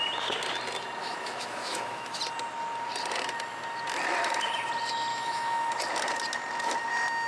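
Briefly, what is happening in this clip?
Radio-controlled 4x4 scale crawler driving over forest floor: a steady high motor whine, with irregular bursts of crunching and rustling as its tyres climb over twigs, moss and leaf litter.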